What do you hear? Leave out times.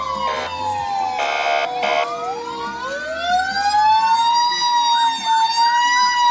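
Several fire engine sirens wailing at once, overlapping and gliding up and down in pitch.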